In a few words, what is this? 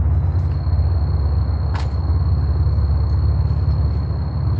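ambient noise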